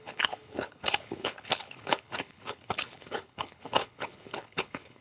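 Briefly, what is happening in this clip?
Chewing and biting of a fried paratha roll, a dense run of irregular crisp crunches and clicks, with fingers tearing the flatbread.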